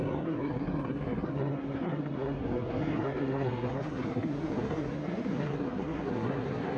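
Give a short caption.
Formations of Russian military helicopters (Mi-8 transports, Ka-52 and Mi-28 attack helicopters) flying low overhead.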